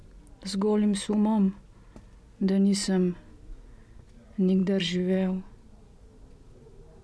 tight emptiness between neighboring houses, gornji trg, ljubljana - reading poem
reading poem Pošast ali Metulj? (Mostru o pavea?), Pier Paolo Pasolini
Ljubljana, Slovenia, 19 April 2014, 16:51